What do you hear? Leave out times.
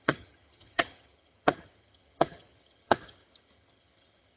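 Wood being worked by hand.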